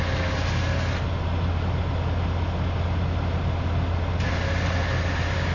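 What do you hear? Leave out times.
KFI Stealth 4500 electric winch on a Polaris RZR XP Turbo running steadily under heavy load, reeling in its line as it drags a full-size pickup truck. It makes a continuous low hum with a faint whine above it.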